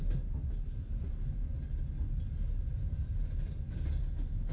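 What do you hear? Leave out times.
Passenger train running: a steady low rumble with scattered sharp clacks.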